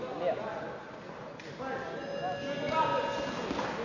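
Voices shouting and calling in a large, echoing arena hall, with one long held call in the second half and a single sharp knock about one and a half seconds in.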